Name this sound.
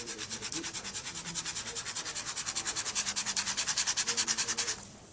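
pen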